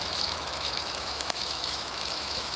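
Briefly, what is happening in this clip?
Small toy car pushed by hand over the forest floor, its wheels rolling with a continuous crackling rustle over leaves and twigs.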